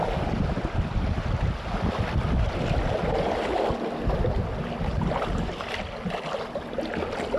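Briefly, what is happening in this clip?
River riffle water rushing and splashing around a kayak.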